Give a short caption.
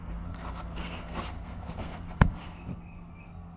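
Small shallow creek trickling.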